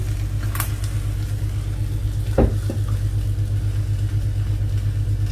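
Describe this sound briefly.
An egg omelette frying gently in a small non-stick pan while a wooden spatula scrapes under it to fold it, knocking sharply against the pan a handful of times. A steady low hum runs underneath.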